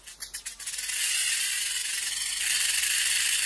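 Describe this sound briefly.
Rattlesnake shaking its rattle: a few loose clicks that run together into a continuous dry, high buzz.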